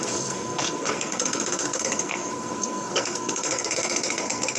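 Dried herbs being shaken out of a spice shaker into a bowl of flour: rapid rattling clicks, about ten a second, in two bursts.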